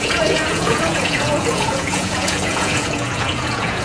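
Water running from a handheld shower sprayer and splashing onto a dog being rinsed in a concrete sink, a steady rush throughout.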